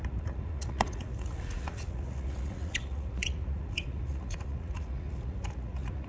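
Hand screwdriver backing out the screws that hold an F2 alpine snowboard binding's toe bail, giving scattered small clicks and scrapes, about one a second, over a low steady hum.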